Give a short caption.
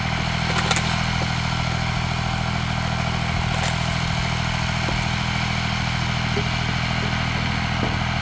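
Small Massey Ferguson farm tractor's engine running steadily at a low, even speed.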